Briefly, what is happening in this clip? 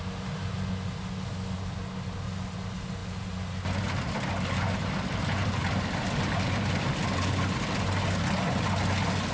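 Engine of rice-harvesting farm machinery running steadily, a strong low hum under mechanical rattle.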